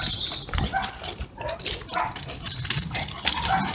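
Bullmastiff puppies wrestling in play: faint short growls and grunts, with paws scuffling on dry leaves.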